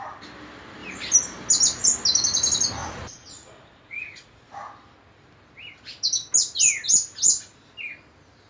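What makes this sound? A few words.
cardinal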